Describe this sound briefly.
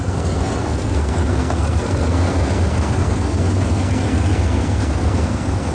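Winged sprint cars' V8 engines running as a pack on a dirt oval, a steady low drone.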